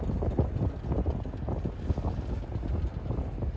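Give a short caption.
Wind buffeting the microphone.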